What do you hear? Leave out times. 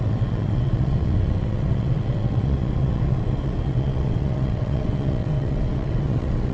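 Steady low hum of a commercial kitchen's ventilation running, even and unchanging.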